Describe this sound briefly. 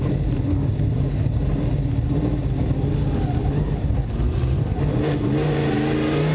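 A dirt-track sportsman race car's V8 engine runs at low, steady revs, heard from on board.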